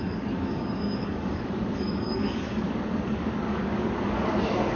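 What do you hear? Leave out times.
Korail Line 1 electric train pulling into the platform, getting louder as it brakes.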